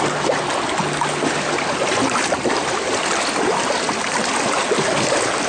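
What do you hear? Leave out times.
Tidal current rushing and swirling past a sailboat's hull: a steady hiss of moving water with many small splashes and gurgles. It is the strong flow of the tide turning in the bay, running like a river.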